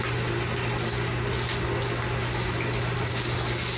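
Steady low hum under an even background hiss, with a few faint clicks.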